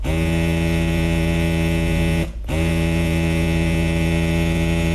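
Aerocolor electric airbrush pen's small air pump buzzing steadily as it sprays colour through the stencil. It cuts out briefly twice, once right at the start and again about two and a half seconds in, as the spray is released and resumed. It is a loud, even buzz, one she calls very noisy.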